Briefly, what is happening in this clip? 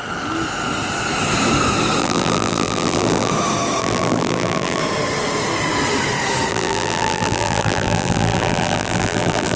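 JR East E233-series electric train arriving and braking into a station: the motor inverter whine falls steadily in pitch as the train slows, over the rumble of wheels on rail.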